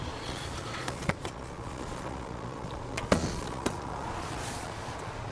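Steady background noise with a few sharp clicks, the loudest about three seconds in.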